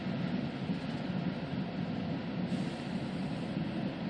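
Storm wind buffeting the phone's microphone: a steady, ragged low rumble.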